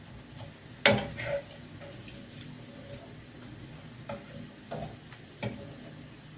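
Zucchini fritters frying in a pan of oil, with a sharp utensil knock against the pan about half a second in that rings briefly, and a few lighter knocks later on.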